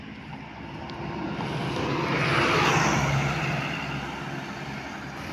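Tour coach driving past at close range, its engine and tyre noise rising to a peak about halfway through and fading as it moves away.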